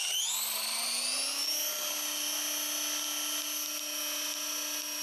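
Align T-Rex 550 radio-controlled helicopter hovering, its motor and drivetrain giving a high-pitched whine over the hum of the spinning rotors. The pitch rises over the first couple of seconds as the rotor speed builds, then holds steady.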